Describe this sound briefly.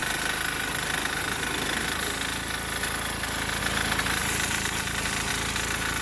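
6 hp single-cylinder diesel engine of a Sears Suburban garden tractor running steadily, its note shifting several times as it works in heavy snow.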